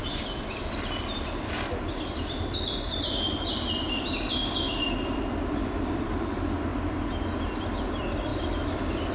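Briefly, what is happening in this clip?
Outdoor ambience.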